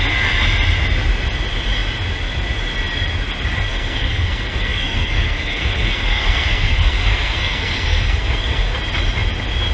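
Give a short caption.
Double-stack container freight cars rolling past close by: a steady low rumble of wheels on rail, with a high-pitched wheel squeal that swells and fades.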